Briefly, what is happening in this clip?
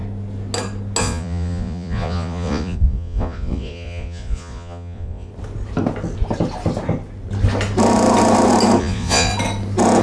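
Metal spoons clinking and scraping against ceramic cereal bowls, a few sharp clinks over a steady low hum.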